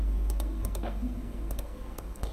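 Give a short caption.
Scattered, irregular clicks of a computer mouse and keyboard as code is edited, over a low steady hum.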